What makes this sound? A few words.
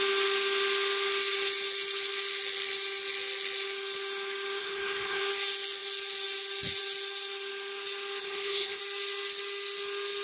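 rotary tool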